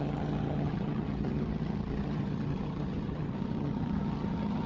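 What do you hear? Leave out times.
Go-kart engine running under load, heard close up from on board the kart.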